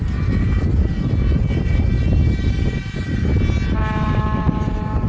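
Subaru Impreza rally car's engine running hard on approach, a steady high engine note that drops clearly in pitch about three and a half seconds in as the revs fall, then climbs again near the end.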